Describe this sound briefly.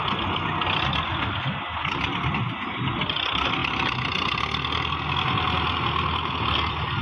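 Belarus tractor's diesel engine running steadily while it works its front loader, lifting a bucket of earth and tipping it into a cart.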